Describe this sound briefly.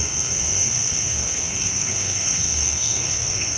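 Steady high-pitched insect chorus, with birds calling over it.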